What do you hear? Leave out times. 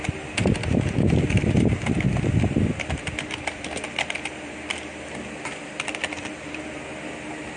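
Computer keyboard keys clicking in scattered keystrokes.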